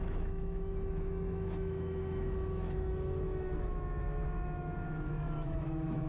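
Skid steer's diesel engine running hard with its hydraulic forestry mulcher head spinning: a steady low rumble under several whining tones that drift slowly up and down in pitch, with a few light knocks of debris.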